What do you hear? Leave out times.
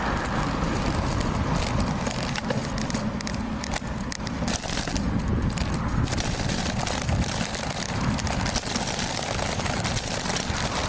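Continuous loud rumble and rushing noise from a bicycle-mounted camera riding a rough, poorly surfaced cycle path, with many small knocks and rattles from the bumps.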